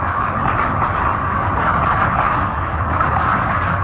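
Two-car Breda light rail train rolling past at close range, a steady loud rumble of steel wheels on the rails.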